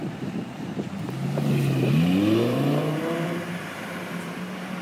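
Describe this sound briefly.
Audi R8 Spyder's V10 accelerating hard.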